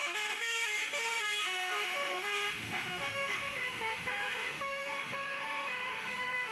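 Basuri telolet horn on a passing Mercedes-Benz coach playing a quick tune of loud stepping notes, each a fraction of a second long. The coach's engine rumble comes up underneath about two and a half seconds in.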